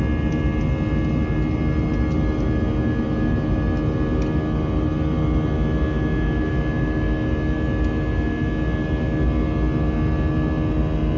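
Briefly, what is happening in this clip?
Steady jet engine noise heard inside an airliner cabin during the climb after takeoff: a deep rumble with a constant hum and a higher steady whine.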